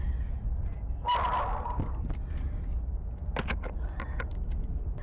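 Steady low rumble of a patrol car's engine and road noise heard from inside the caged back seat. A brief louder noise comes about a second in, and a handful of sharp clicks follow a little after halfway.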